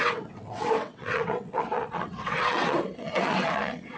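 A utensil scraping and stirring through thick maja blanca pudding in a metal pot, in repeated strokes about two a second. The cornstarch mixture is starting to thicken as it cooks.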